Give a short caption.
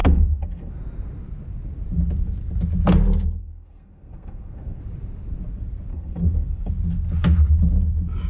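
Hands working inside a metal electrical sub panel among breakers and wires: scattered clicks, knocks and clunks of metal and plastic.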